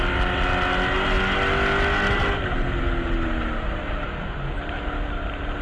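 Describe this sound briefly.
Race truck engine heard from inside the cockpit, lapping a short oval: it revs up in pitch along each straight.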